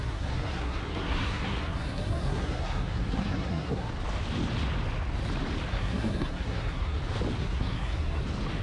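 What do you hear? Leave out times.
Wind buffeting the microphone in a steady loud rumble, over water rushing and splashing along the hull of a Laser dinghy sailing at speed.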